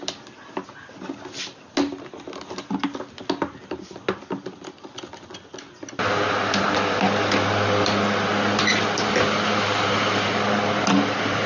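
Quick-release bar clamps being ratcheted tight on pine workpieces: a quick run of small clicks and knocks. About five and a half seconds in, the sound switches abruptly to a steady low machine hum with a few sharp knocks over it.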